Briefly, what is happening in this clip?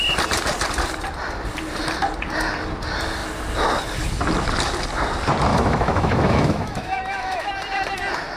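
Commençal Meta SX downhill mountain bike ridden fast down an urban course, its tyres, chain and suspension clattering over pavement, cobbles and stairs against steady rushing wind noise.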